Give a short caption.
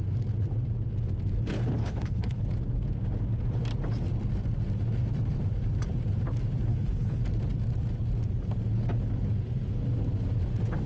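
Volkswagen engine running as the car drives a rough dirt track, heard from inside the cabin.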